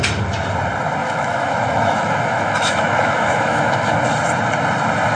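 Outdoor background with a steady, even drone of a distant engine.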